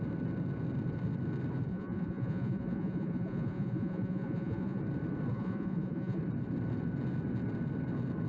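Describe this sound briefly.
Steady in-flight cabin noise of a Boeing 737 airliner heard from a seat over the wing: an even, low roar of the jet engines and airflow, with two faint steady tones.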